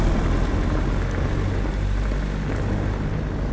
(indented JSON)
{
  "title": "Berlin: Vermessungspunkt Friedel- / Pflügerstraße - Klangvermessung Kreuzkölln ::: 01.04.2011 ::: 01:05",
  "date": "2011-04-01 01:05:00",
  "latitude": "52.49",
  "longitude": "13.43",
  "altitude": "40",
  "timezone": "Europe/Berlin"
}